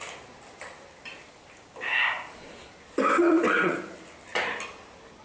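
A person coughing a few times, the loudest about three seconds in, while eating very spicy ramen. The coughing comes from the chilli heat.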